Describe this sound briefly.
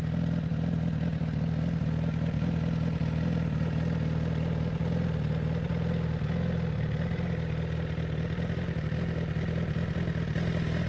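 Suzuki GSX-R1000's inline four-cylinder engine idling steadily through a Pro Race aftermarket exhaust.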